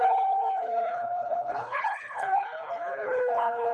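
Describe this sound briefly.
Wolf hybrid puppy howling again and again in long howls that rise and fall in pitch, set off by an alarm clock that sounds beneath them.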